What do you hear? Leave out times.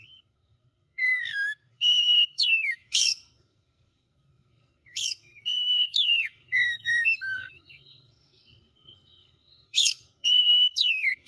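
Oriental magpie-robin singing.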